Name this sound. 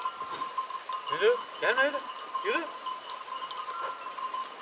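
sheep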